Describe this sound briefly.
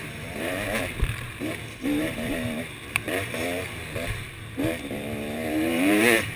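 KTM off-road dirt bike engine revving up and down over and over as the rider works the throttle through gear changes.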